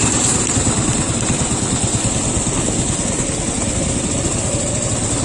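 Motorcycle running at low speed, heard from the rider's seat: a steady low rumble.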